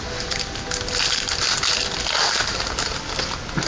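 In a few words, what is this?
card pack wrapper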